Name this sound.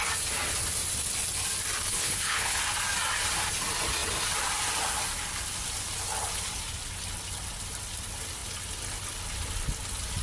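garden hose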